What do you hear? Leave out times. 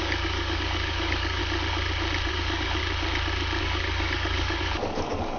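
Bernina 770QE computerized sewing machine stitching a decorative pattern.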